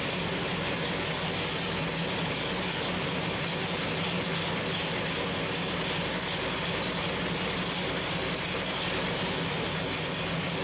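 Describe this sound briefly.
Small-block Chevrolet 383 stroker V8 (586 hp) running at a steady, unchanging speed on an engine dynamometer, with no revving.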